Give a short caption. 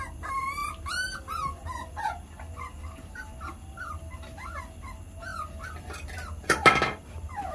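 Dogs whimpering and yipping in many short, high, wavering cries scattered throughout.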